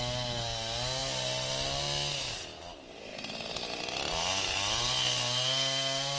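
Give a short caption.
Two-stroke chainsaw cutting dead cedar trunks.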